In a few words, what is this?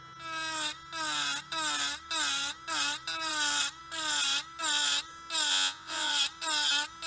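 rotary tool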